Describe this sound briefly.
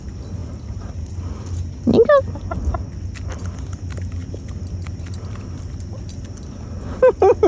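Hens clucking now and then while pecking feed from a hand.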